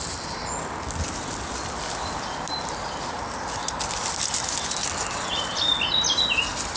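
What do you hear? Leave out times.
Woodland birds chirping and singing in short phrases over a faint outdoor background.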